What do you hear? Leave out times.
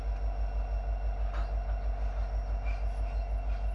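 Norfolk Southern EMD SD70ACe diesel-electric locomotives passing slowly at close range, their engines running with a steady low pulsing throb and hum.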